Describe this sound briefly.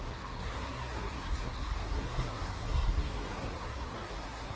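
Strong wind buffeting the microphone: a steady low rumble with an even hiss over it.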